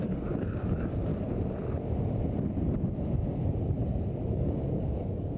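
Steady, loud rush of wind buffeting the microphone, mixed with the rolling noise of skateboard wheels on asphalt during a fast downhill longboard run.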